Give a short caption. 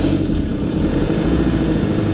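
Ford Transit camper van's engine running steadily at low speed, heard from inside the cab.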